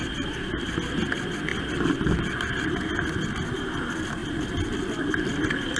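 Model train running on the track, heard from aboard: a steady rumble with a thin whine, light scattered clicks, and a louder knock about two seconds in.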